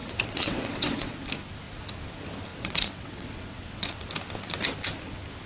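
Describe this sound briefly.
Light, irregular metallic clicks and taps of the cast-metal pieces of a Hanayama Cast Padlock puzzle knocking and shifting against each other in the fingers as they are worked into line to slide apart, with a few sharper clicks among softer ones.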